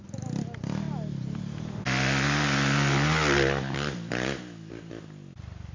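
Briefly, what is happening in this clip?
Enduro dirt bikes riding past one after another, their engines revving up and down in pitch through the gears.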